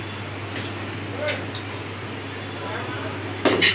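Steady hiss and hum from a lit gas stove burner under a cooking pan, with a short loud clink of metal utensils near the end.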